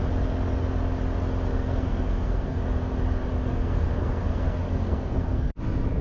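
Vehicle engine running steadily while driving, under road and wind noise, with a steady low hum; a split-second dropout near the end.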